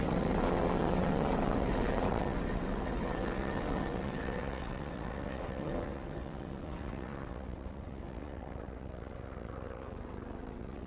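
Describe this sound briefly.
Military helicopter flying past with its rotor and engine running steadily.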